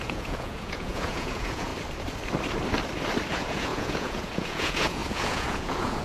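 Wind noise rumbling on the microphone of a skier gliding downhill, with cross-country skis hissing and scraping irregularly on the packed snow.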